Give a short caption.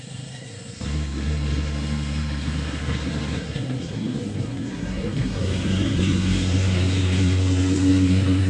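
An engine running close by.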